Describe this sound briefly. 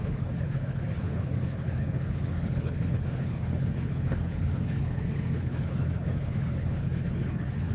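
Tractor engine running steadily while pulling a haying implement, heard from inside the cab.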